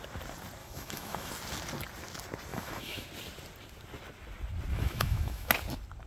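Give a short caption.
Footsteps walking over a stone flagstone path, with wind rumbling on the microphone.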